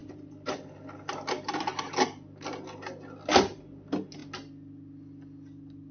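Akai GXC-60D cassette deck's piano-key transport controls and cassette mechanism clicking and clacking, a run of sharp clicks with one loud clack about three seconds in. Then a faint steady hum from the deck.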